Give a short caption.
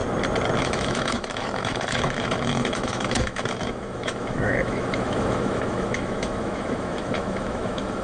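Plastic Rubik's Cube pieces clicking and snapping as they are fitted back into a partly reassembled cube.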